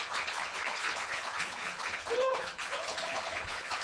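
Small audience applauding, with a brief voice calling out about halfway through.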